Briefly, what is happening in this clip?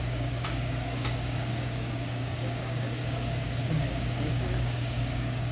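Chicken, shrimp and steak sizzling on a hot hibachi griddle, with a few light taps and scrapes of a metal spatula, over a steady low hum.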